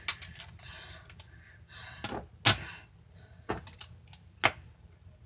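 Plastic toys being handled: several sharp knocks and clatters as a plastic toy ladder and wrestling action figures are set down on a toy wrestling ring, the loudest knock about two and a half seconds in.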